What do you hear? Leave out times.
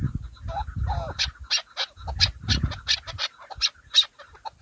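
Chukar partridges calling.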